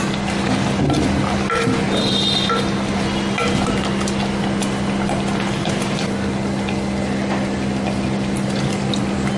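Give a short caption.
A wooden spoon stirring curry in a clay pot, with scattered knocks and scrapes against the pot over a steady low hum.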